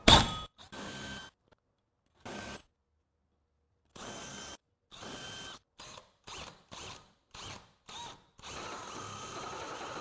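Cordless drill turning a hole saw into plywood: a sharp knock just after the start, then several short spurts of the motor and a quick run of brief trigger pulses, before it runs steadily from about nine seconds in.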